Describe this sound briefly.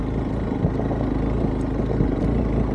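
Hero Xpulse 200 4V's single-cylinder four-stroke engine running steadily as the bike rides over rough ground, with scattered sharp clicks.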